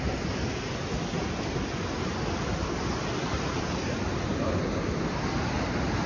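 Steady rushing noise of ocean surf and wind, with a rumbling low end and no distinct events.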